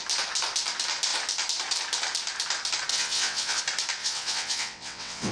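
Aerosol spray-paint can being shaken, its mixing ball rattling in a fast, even run of sharp clicks. A soft low thump comes near the end.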